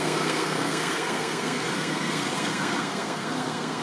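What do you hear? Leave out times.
Steady outdoor background hiss, even and unbroken, with no monkey calls standing out.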